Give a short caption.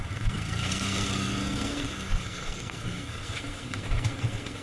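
ATV engine running steadily while riding over a rocky gravel trail, with scattered knocks and rattles from the stones and jolts.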